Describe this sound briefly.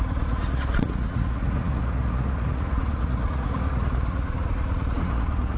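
Motorcycle running at a steady cruise, a constant engine drone under wind noise.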